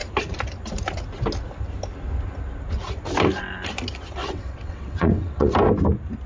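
Timber boards being handled and set down on a wooden deck: scattered knocks and clatters, the loudest about three seconds in and again around five seconds in, over a steady low rumble. The circular saw is not running.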